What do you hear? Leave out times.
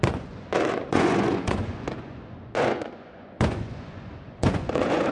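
Traditional Maltese daytime fireworks.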